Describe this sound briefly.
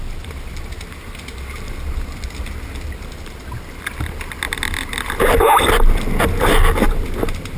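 Underwater ambience heard through a waterproof camera housing: a steady low rush of moving water.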